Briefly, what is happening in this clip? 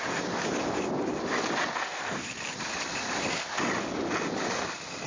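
Wind buffeting the microphone and skis hissing and scraping over snow during a downhill run.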